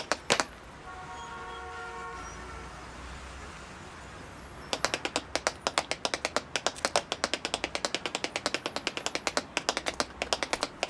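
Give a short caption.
Hard-soled leather shoes and heels clicking on stone paving: many rapid footsteps in three long runs, separated by pauses filled with a low traffic rumble.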